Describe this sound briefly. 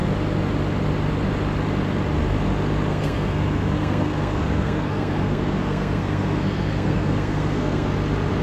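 Aquarium pump running, a steady low hum with an even hiss over it that does not change.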